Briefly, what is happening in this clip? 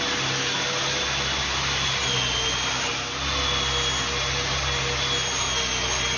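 A dust extractor runs with a steady rush, and an electric hand-held sander with a dust hose whines over it as it sands a wooden floor.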